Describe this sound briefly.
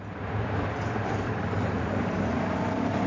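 A thin metal tool tapping the edge of a sewing machine's steel needle plate to shift it sideways, so that the needle comes down centred in its hole.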